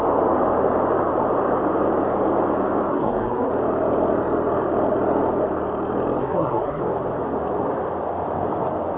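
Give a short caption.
Muffled rush of wind and road noise from a camera on a moving bicycle.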